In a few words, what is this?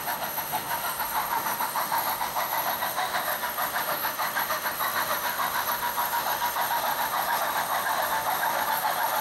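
model train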